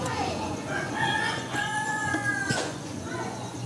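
A faint, drawn-out pitched call in the background. It begins about a second in, ends in a steady held note, and lasts about a second and a half.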